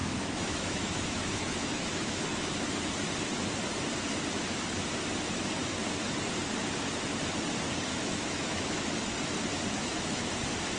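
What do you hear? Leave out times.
A stream's steady rush of flowing water.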